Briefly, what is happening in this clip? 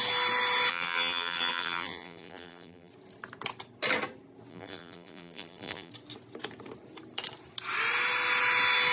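Ratchet wrench clicking in short quick runs as hose clamps are loosened.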